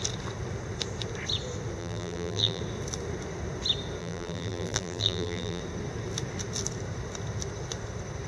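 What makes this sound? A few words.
bird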